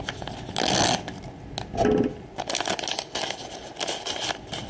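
Foil blind bag crinkling as it is torn open along its top seam: a short sharp rip about a second in, then a run of quick crackles as the bag is pulled apart.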